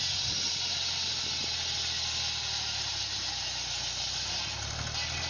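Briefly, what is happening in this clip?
Tractor-driven circular saw ripping long timbers, the blade's high-pitched cutting noise over the tractor engine's steady running.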